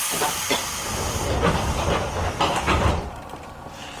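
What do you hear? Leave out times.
Pneumatic equipment of a JR 205-series electric commuter train standing at a station.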